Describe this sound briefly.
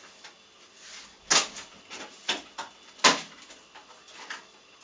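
Off-screen kitchen clatter from cooking.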